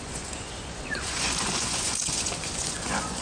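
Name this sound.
wind noise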